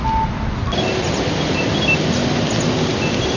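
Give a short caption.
Street ambience of road traffic passing, with a low rumble of wind on the microphone.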